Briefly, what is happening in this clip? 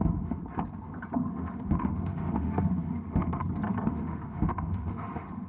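Water splashing and slapping against the hulls of a Hobie 16 catamaran under sail, mixed with wind buffeting the microphone and irregular short knocks.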